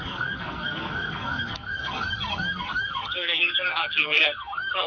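Emergency vehicle sirens on a yelp cycle, rising and falling about three times a second. About three seconds in a second, lower siren joins with a faster warble.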